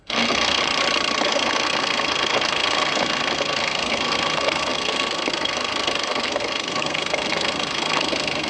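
Electric mountain bike riding fast over a rough gravel track: a dense rolling tyre and wind noise with rapid rattling clicks and a faint steady hum, starting abruptly just after the beginning.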